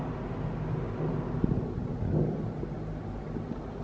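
Steady low rumble and hum of background noise inside a steel ship compartment, with a couple of faint knocks.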